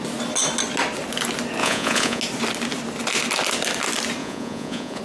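Plastic packet crinkling and rustling on and off as it is handled, with scattered short crackles.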